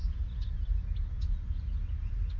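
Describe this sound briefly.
Songbirds chirping and calling.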